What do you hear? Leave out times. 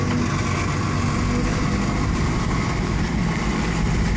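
Nissan Patrol 4x4's engine running steadily at low revs while hitched to a boat trailer.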